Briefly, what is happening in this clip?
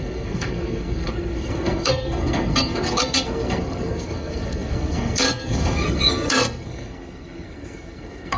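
Metal clanks of a wheel spanner and long extension pipe worked on the wheel nuts of a truck wheel.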